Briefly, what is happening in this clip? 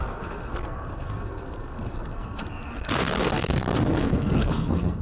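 Dashcam audio of a car on the road.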